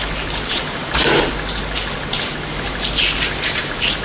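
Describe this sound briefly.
Hands handling a raw chicken on a cutting board, working rub under and over the skin.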